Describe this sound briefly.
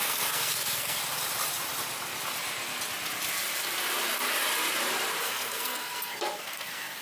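Street traffic passing in slow waves.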